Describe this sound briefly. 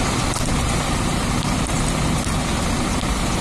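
Diesel engine of a large coach bus running at low speed as it manoeuvres to park.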